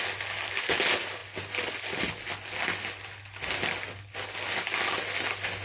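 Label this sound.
bubble wrap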